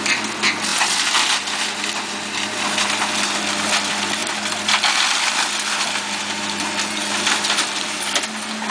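Hydraulic excavator demolishing a brick building: rubble crashing and cracking again and again as the building is torn apart, over the steady hum of the excavator's diesel engine.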